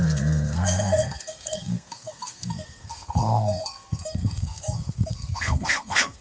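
Sheep bleating, with a light repeated bell tinkle between the calls.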